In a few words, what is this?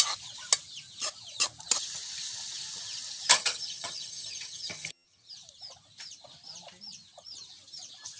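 spoon in wok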